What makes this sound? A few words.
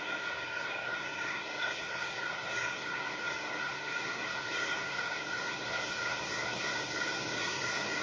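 crossing bell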